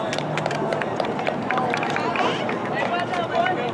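Indistinct voices calling out across an outdoor soccer field, with scattered short sharp clicks.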